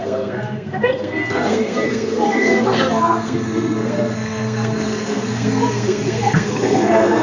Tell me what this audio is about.
Soundscapes > Urban
Restaurant ambient sound with the coffee machine
people, food, soundscape